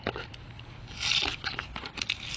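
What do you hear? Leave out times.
A house key slitting packing tape on a corrugated cardboard box: sharp crackly clicks as the tape and cardboard give.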